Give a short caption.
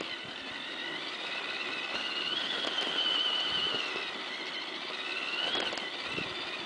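Tamiya CR-01 RC crawler's electric motor and gearbox whining as it drives through wet snow.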